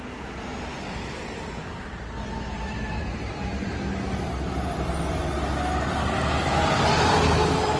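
A fire engine's diesel engine and tyres growing steadily louder as the truck approaches, loudest as it passes close by near the end. No siren is sounding.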